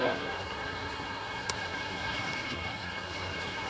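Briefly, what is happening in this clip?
A distant diesel locomotive's horn on an approaching CSX freight train.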